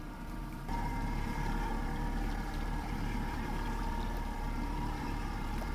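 Boat's outboard motor running steadily while trolling, a constant drone that steps up in level about half a second in.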